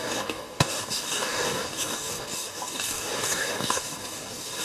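Fingers rubbing oil around a ceramic plate, a faint soft wiping sound, with one light knock against the plate a little under a second in.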